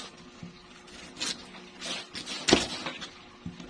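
Serrated kitchen knife slicing through peeled taro root and knocking on a plastic cutting board: about half a dozen separate cuts, the loudest about two and a half seconds in.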